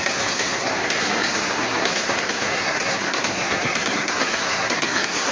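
Pakistan Railways passenger coaches running past close by: a steady, loud rush of wheels on rail.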